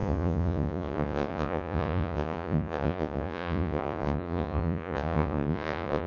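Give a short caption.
Many fireworks going off at once, a constant run of overlapping bangs and crackles.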